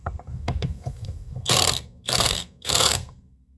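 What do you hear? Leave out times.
Kamolee cordless impact wrench run in five short bursts, three in quick succession and two more later, its hammer mechanism rattling as it undoes a car's wheel nuts. The nuts had been done up hard with a pipe on the wrench, yet come loose without strain.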